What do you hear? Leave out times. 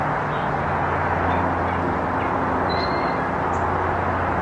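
Distant, steady rumble of a large four-engine military jet transport flying overhead.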